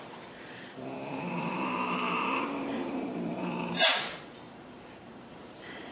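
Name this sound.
cat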